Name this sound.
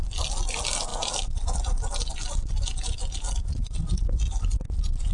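shower water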